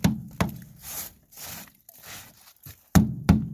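Ice being chipped off an aluminum boat's gunwale with a hand tool: sharp strikes about three a second at the start, a few softer rasping sounds in the middle, then three more strikes near the end, each leaving a short low ring.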